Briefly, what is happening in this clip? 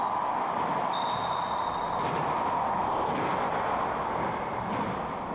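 Racquetball rally in an enclosed court.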